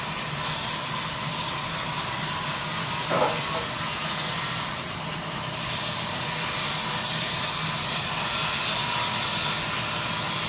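Large sawmill band saw cutting through a log: a steady high hiss of the blade in the wood over the low hum of the drive. The hiss dips briefly about five seconds in and drops off near the end.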